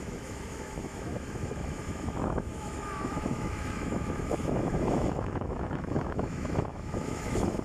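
Wind rumbling on the microphone mixed with the running and road noise of a vehicle, getting louder about halfway through.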